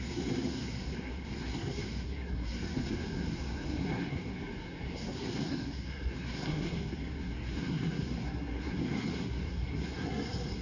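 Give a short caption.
Freight train of intermodal container wagons rolling past close by: a steady heavy rumble with repeated clicks of wheels over the rail joints and thin high wheel squeal coming and going.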